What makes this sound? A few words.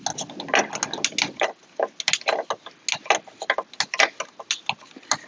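roof rack clamp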